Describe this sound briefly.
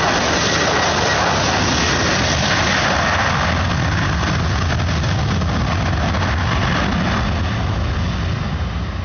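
Boeing 737-800's CFM56-7B turbofan engines spooling up to takeoff thrust.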